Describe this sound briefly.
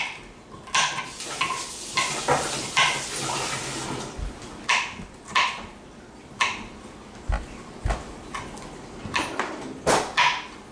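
Kitchen knife chopping red pepper on a cutting board: irregular sharp knocks, some in quick runs.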